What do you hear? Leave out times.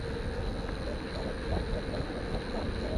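Mountain bike rolling fast along a gravel forest track: steady tyre noise on the gravel with small stones clicking and wind on the microphone.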